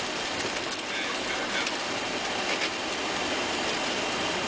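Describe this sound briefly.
Steady, loud noise of engines and airflow inside a Boeing 737 cockpit as the jet rolls along the ground after landing.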